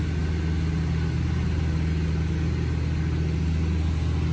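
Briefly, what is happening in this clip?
Twin piston engines and propellers of an Aero Commander L-26B droning steadily in cruise, heard inside the cockpit, with a slow regular throb in the low drone.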